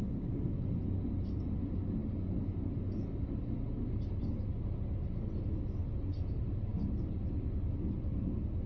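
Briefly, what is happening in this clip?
A small tour boat's engine running steadily: a constant low rumble with a steady hum.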